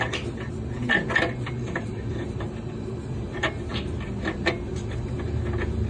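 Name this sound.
handling noise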